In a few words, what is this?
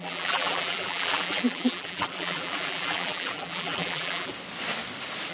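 leaf raking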